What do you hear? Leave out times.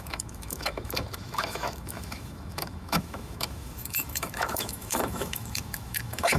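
Keys jangling and sharp metal clicks as the keyed hasp lock on a vinyl fence gate is worked open.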